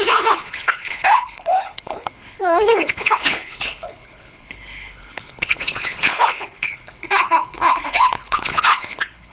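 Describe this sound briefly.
A person laughing hard in repeated short bursts.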